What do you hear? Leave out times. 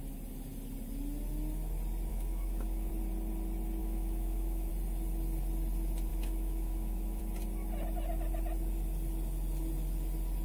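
A fishing boat's engine running steadily.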